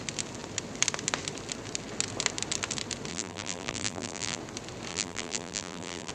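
Wood fire crackling: a steady rush dotted with frequent, irregular sharp pops.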